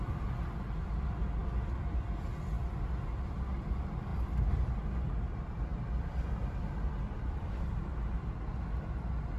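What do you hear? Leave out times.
Steady road noise inside a moving car at highway speed: tyre and engine rumble, strongest in the low end.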